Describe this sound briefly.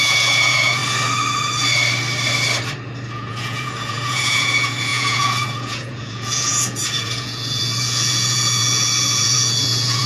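Bandsaw running with a steady low hum while its blade cuts a small piece of scrap wood, a whining rasp as the wood is fed through.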